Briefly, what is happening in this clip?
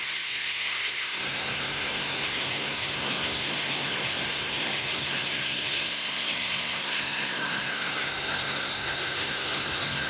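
Compressed air hissing steadily from a shop air hose while a freshly mounted golf cart tire is inflated.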